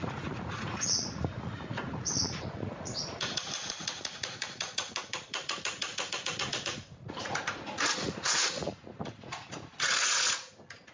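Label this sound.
ratchet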